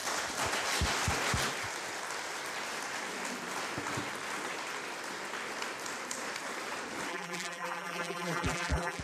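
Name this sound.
applause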